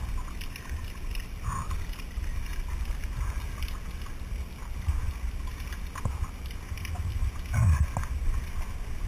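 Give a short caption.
Steady low wind rumble on a GoPro's microphone, with scattered knocks and clicks from a climber's gloved hands and clipped gear against the rock and steel cable of a via ferrata, and a few brief louder rustles.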